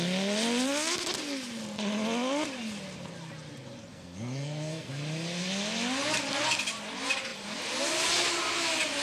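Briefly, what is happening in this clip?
1985 Audi Sport Quattro S1 E2's turbocharged five-cylinder engine revving hard as the car slides on grass with its wheels spinning.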